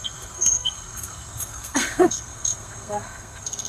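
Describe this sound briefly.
Outdoor insect and bird chirping.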